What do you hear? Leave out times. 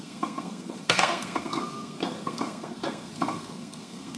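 Onion and julienned carrot frying in a large nonstick pan with a steady low sizzle, while a slotted plastic spatula stirs and scrapes them, clicking against the pan.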